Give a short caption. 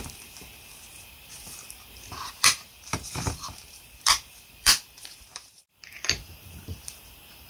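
Metal parts of an old electric motor being handled and fitted together by hand: scattered clicks and knocks.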